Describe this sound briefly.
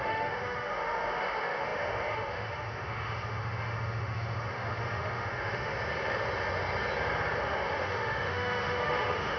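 Five diesel-electric freight locomotives hauling a loaded grain train, their engines running in a steady low drone that grows gradually louder as the train approaches.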